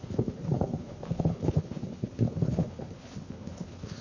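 Irregular soft knocks and rustles from a handheld microphone being handled and lowered.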